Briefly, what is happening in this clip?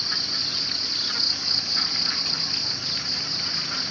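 A steady, shrill chorus of insects, pulsing finely without a break.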